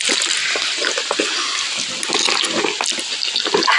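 Close-up chewing and mouth sounds of a person eating spaghetti, with irregular small clicks.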